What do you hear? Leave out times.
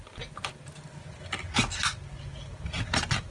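Irregular clicks, scrapes and rubbing as a Huawei Nova 7 5G smartphone's display is pried loose from its frame by hand. A few sharper clicks stand out among the quieter scratching.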